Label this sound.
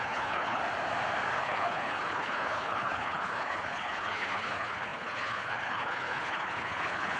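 traffic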